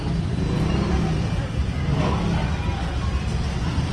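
Street traffic noise: a steady low rumble of road vehicles and engines, with indistinct voices in the background.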